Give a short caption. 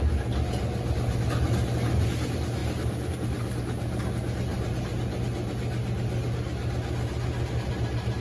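Panasonic NA-F140B6 top-loading washing machine in its spin cycle: the motor drives the basket, freed by its ratchet clutch, with a steady low hum and a few brief knocks.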